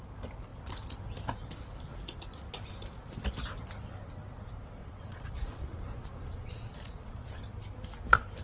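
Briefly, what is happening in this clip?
Australian kelpie x border collie dog playing on paving, snapping at bubbles: scattered clicks and scuffs from jaws and paws.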